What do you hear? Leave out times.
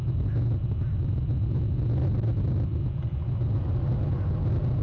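Wind buffeting an outdoor webcam microphone: a loud, steady low rumble.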